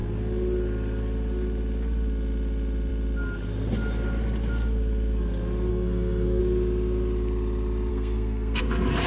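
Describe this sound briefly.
John Deere mini excavator's diesel engine running steadily under hydraulic load.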